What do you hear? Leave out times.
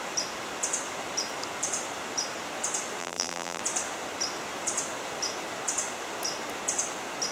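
Steady hiss of forest ambience.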